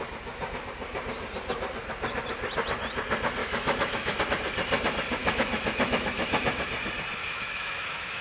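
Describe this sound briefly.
Steam locomotive working with a rhythmic exhaust beat that grows louder and quicker.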